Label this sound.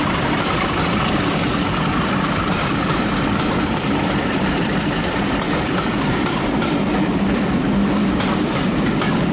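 diesel locomotive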